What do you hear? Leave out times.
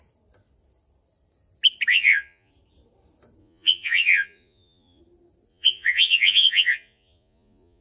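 Red-whiskered bulbul singing.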